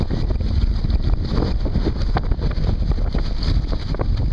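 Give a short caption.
Strong wind buffeting the microphone over rough, choppy sea: a loud, steady, low rumbling noise.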